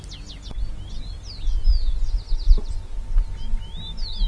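Small birds chirping, a rapid series of short, high-pitched sweeping notes that rise and fall, heard over a low, steady background rumble.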